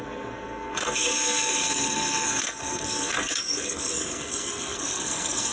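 ROEST sample roaster being charged with green coffee beans. About a second in, a sharp click as the charge gate opens, and a steady hiss begins and runs on. A few more clicks of the gate lever come near the middle, and a faint steady tone stops about halfway.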